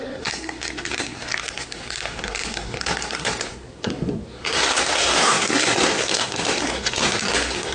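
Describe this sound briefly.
Plastic bag of dry cat food being snipped open with scissors and handled, crinkling and crackling.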